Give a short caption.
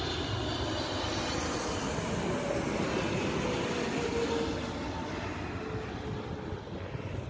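Boeing 777-300ER's GE90 jet engines on final approach, passing low overhead.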